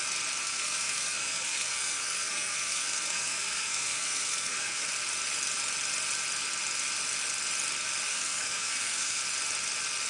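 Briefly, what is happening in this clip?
Mist cannon on a HOWO Sinotruk dust suppression truck running: its large fan blowing water fog with a steady, even hiss over a low steady hum.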